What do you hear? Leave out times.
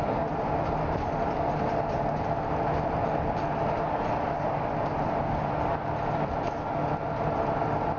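Interior noise of a Reading Buses bus under way.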